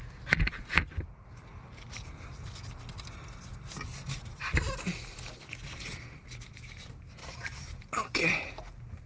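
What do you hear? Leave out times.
Scraping, clicks and knocks from the stock rubber intake tube being twisted and tugged loose by hand in a cramped engine bay, with a person's panting breath from the effort and a steady low rumble underneath.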